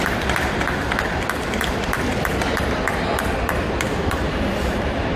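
Steady, rhythmic hand clapping at about three claps a second, stopping about four seconds in, over background crowd noise.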